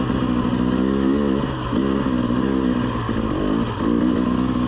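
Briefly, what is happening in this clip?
Two-stroke KTM 300 enduro dirt bike engine running at low speed on a rocky trail, its pitch rising and falling again and again with the throttle, with scattered knocks and clatter from the bike over the rocks.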